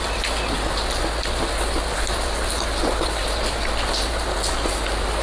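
Heavy rain falling, a steady even hiss, with scattered sharp clicks and crackles over it.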